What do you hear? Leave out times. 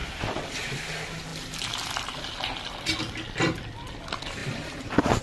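Reserved cooking water poured back into a wok of mashed red lentils (masoor dal) and stirred in with a steel ladle: splashing and sloshing liquid, with scattered sharp clinks of the ladle against the pan.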